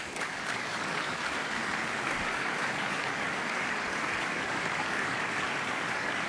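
A large audience applauding steadily, the clapping breaking out right at the start.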